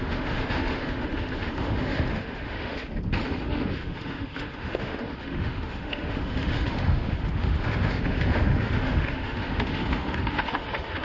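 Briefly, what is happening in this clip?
Wind buffeting the microphone of a camera riding on a moving mountain bike, with the tyre and rattle noise of riding a dirt trail: a steady rushing noise with a heavy low rumble that swells and eases.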